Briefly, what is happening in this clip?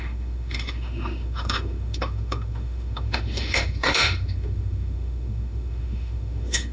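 Metal canning lids clinking and scraping as they are set onto filled jars.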